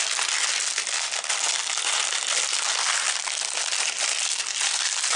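Plastic packaging of a urine sample cup crinkling and crackling in the hands as it is handled and opened: a dense, continuous run of crackles with a sharper crackle about two and a half seconds in.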